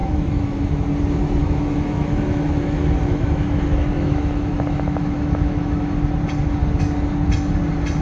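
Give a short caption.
Steady drone of heavy diesel machinery: a concrete mixer truck running with its drum turning as it pours concrete, alongside an excavator.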